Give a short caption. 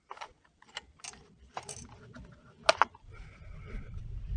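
Light clicks, taps and rustles of a boxed knife sharpener being handled and turned over in the hands.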